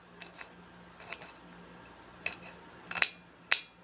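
Kitchen knife slicing garlic cloves on a ceramic plate: the blade strikes the plate in irregular sharp clicks, about seven of them, the loudest a little after three seconds in. A faint steady hum runs underneath.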